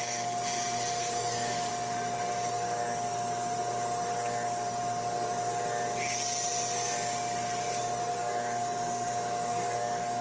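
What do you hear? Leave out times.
Table saw motor running with a steady whine.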